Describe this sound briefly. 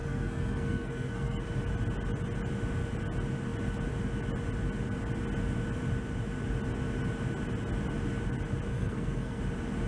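Cabin noise in a Boeing 737-700 descending to land: a steady rush of airflow and CFM56-7B turbofan engines, with a steady whine.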